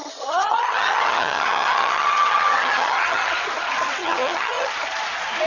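Studio audience and panel laughing hard, with whoops and applause, swelling up about half a second in and staying loud.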